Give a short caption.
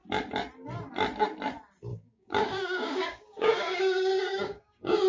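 Domestic pigs calling over and over: a run of short pitched calls broken by brief pauses.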